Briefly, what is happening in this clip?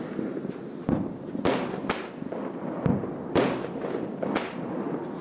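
Fireworks going off: many sharp bangs of aerial bursts at irregular intervals, over a continuous rumble of more fireworks further off.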